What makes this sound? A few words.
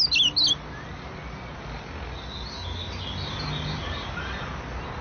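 ultramarine grosbeak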